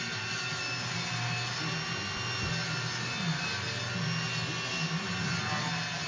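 Power woodworking tools cutting hardwood: a steady motor hum and whine with the rasp of a blade in the wood.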